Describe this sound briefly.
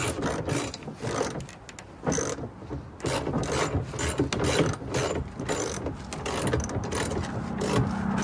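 Socket ratchet wrench clicking in quick runs while bolts are tightened on a plastic garden dump cart.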